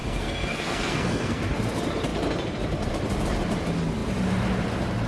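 A train passing close by: a steady, dense noise of carriages and wheels on the rails.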